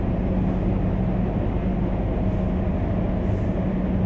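Madrid Metro Line 10 train running, heard from inside the carriage as a steady rumble with a low hum.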